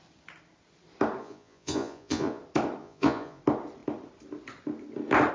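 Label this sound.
knocking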